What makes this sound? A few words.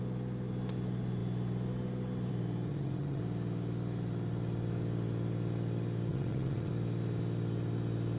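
excavator engine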